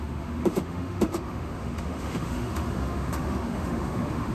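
Steady low rumble of a running motor vehicle, with two sharp clicks about half a second apart around a second in.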